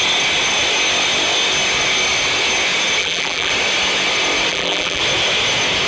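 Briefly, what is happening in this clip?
Jet engine running steadily on the ground: a loud, even rushing noise with a thin high-pitched whine over it, holding constant throughout.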